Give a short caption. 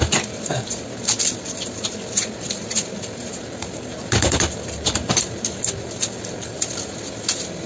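Copper winding wire being pulled and torn off salvaged ballast coils by hand.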